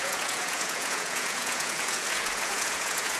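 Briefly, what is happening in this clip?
Audience applauding steadily in a concert hall as the orchestra takes its bows.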